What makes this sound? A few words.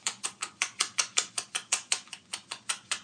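ink pad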